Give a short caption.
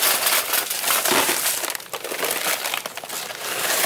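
Kingsford charcoal briquets poured from a paper bag into a metal chimney starter, with a dense clattering rattle and the bag crinkling.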